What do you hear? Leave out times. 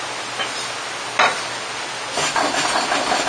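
A makiri knife's steel blade stroked back and forth on a wet whetstone.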